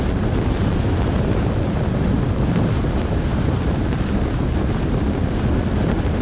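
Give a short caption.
Car on the move.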